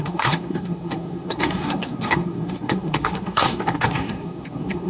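Irregular clicks and small knocks of plastic cable connectors and wires being handled and plugged into a computer motherboard, with two sharper clicks, one about half a second in and one about three and a half seconds in.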